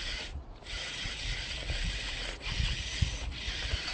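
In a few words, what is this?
RC car motor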